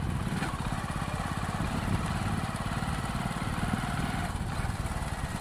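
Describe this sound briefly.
A small vehicle's engine running steadily while under way, a rapid low chugging with wind rushing over the microphone.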